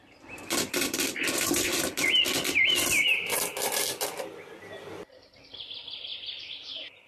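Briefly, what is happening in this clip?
Pebbles clattering into a glass fish bowl.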